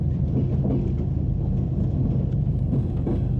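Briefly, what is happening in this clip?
Steady rumble of a train running on rails, heard from aboard, with occasional wheel clicks.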